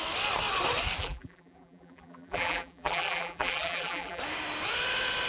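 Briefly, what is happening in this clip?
Handheld electric drill boring holes through a spacer ring clamped in a vise, the motor whine dipping and rising in pitch as the trigger and load change.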